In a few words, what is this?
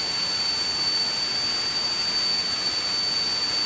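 intercom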